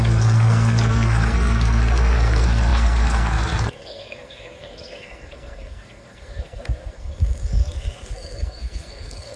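Small creek flowing and trickling steadily. About three and a half seconds in it cuts off abruptly, leaving faint outdoor ambience with scattered low rumbles.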